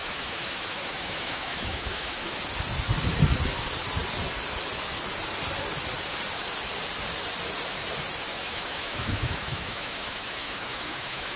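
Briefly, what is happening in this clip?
Waterfall pouring and splashing into its pool close by: a steady rushing hiss with no pauses. A few brief low rumbles rise out of it now and then.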